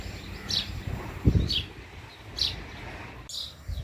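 A bird calling with short, high chirps, about one a second. There is a single dull thump about one and a half seconds in.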